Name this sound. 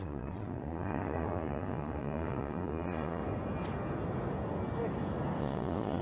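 rumble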